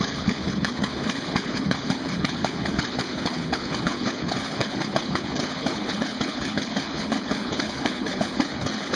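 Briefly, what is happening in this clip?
A group of marching snare drums played with sticks in a fast, unbroken cadence of dense strokes, close to a continuous roll.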